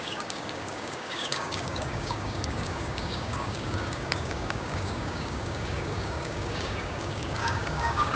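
Outdoor ambience: scattered faint clicks and ticks at irregular intervals over a low rumble that sets in about two seconds in, growing a little louder near the end.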